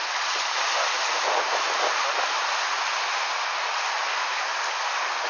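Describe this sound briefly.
Small waves washing onto a shore: a steady hiss of surf.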